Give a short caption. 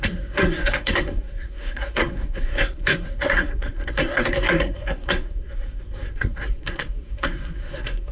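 Metal parts and tools being handled: irregular clicks, knocks and clinks throughout, over a steady low hum.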